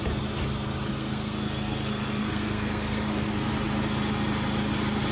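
Passenger van's engine idling steadily.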